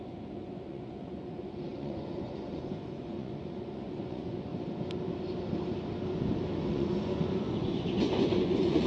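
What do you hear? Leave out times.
JR Freight DE10 diesel-hydraulic locomotive hauling a freight train, approaching from a distance and passing close by.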